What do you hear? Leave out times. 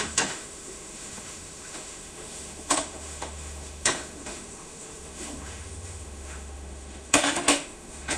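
Wooden spatula stirring and scraping thick beetroot halwa around a nonstick pan.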